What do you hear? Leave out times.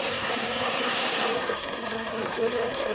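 Wood lathe running with a steady hum, while a turning gouge cuts a spinning wooden blank and a paper towel rubs against the spinning turned piece. The sound changes abruptly several times between cutting, rubbing and quieter stretches.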